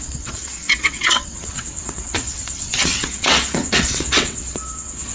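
Crickets trilling steadily in the background, with a few sharp knocks and rustling noises, the loudest about a second in and midway through.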